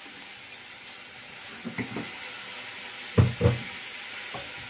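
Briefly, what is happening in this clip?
Chopped onion sizzling in a hot nonstick frying pan with a splash of water just added, a steady hiss from the pan.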